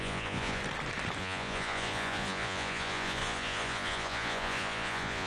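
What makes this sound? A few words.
applause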